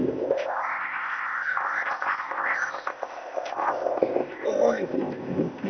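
Indistinct human voices talking in the background, thin and muffled, with no clear words, over a faint outdoor haze.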